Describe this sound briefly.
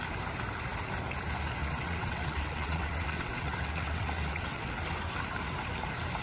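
Fountain jets splashing steadily into a pool, a continuous rushing water noise, over an uneven low rumble.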